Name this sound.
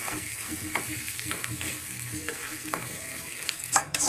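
frying oil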